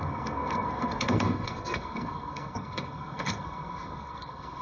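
Pliers and plastic parts clicking and knocking as hands work inside a washing machine around the drain pump: a few separate sharp clicks, the loudest a double knock about one and a half seconds in.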